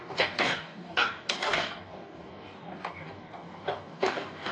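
Tongs and a spatula scraping and knocking against a frying pan as fried noodles are tossed. The strokes are irregular, with a quick cluster in the first two seconds and a few more near the end.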